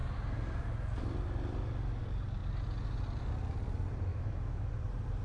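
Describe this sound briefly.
Motorcycles riding past one after another over a steady low rumble.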